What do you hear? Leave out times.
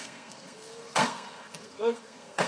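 Axes chopping standing wooden blocks in a standing-block woodchop: irregular sharp knocks from two axemen, about five strikes.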